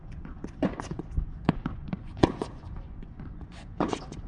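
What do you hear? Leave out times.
Tennis balls struck by rackets and bouncing on a hard court during a baseline rally.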